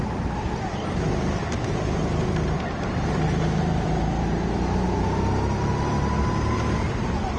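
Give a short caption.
Go-kart engine heard from on board at racing speed.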